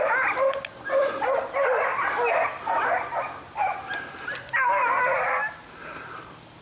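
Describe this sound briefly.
A pack of hounds giving tongue on a rabbit's trail, many dogs baying and yelping over one another almost without a break.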